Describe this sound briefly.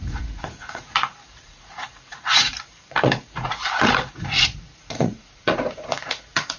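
Cardboard packaging and a crinkly metallized antistatic bag being handled.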